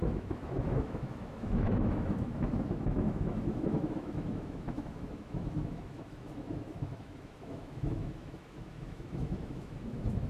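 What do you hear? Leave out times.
A thunderclap.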